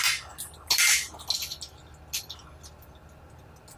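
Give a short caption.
Metal hooks of adjustable rope ratchet hangers clinking and rattling as they are handled and clipped onto a grow light's hanger loops: a string of irregular short clicks.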